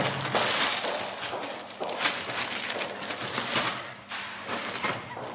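Clothes and a bag rustling as they are handled and packed, with small knocks and scrapes among them.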